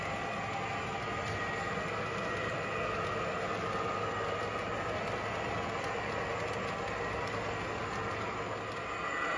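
O gauge model freight train running: covered hopper cars rolling along curved track with a steady rolling rumble and faint clicks.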